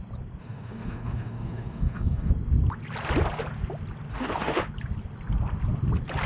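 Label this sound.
water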